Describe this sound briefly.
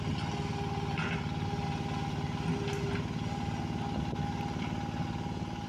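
Bomag walk-behind double-drum roller running steadily, its small engine humming as it is walked along the road edge.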